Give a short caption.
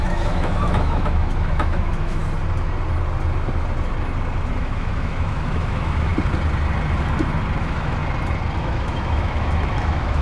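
2.8-litre turbocharged inline-four diesel of a GAZelle Next bus idling, heard from around the outside of the vehicle.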